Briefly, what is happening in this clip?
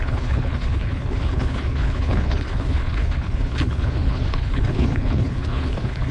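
Wind buffeting the microphone of a camera riding along on a moving bicycle, over the steady rolling of tyres on a dirt trail strewn with dry leaves, with small clicks and rattles from the bumps.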